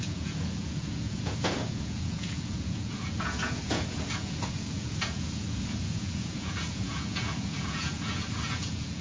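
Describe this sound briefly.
Gopchang, vegetables and glass noodles sizzling on a hot flat griddle as they are stir-fried with two metal spatulas. The spatulas scrape and click against the griddle many times at irregular intervals.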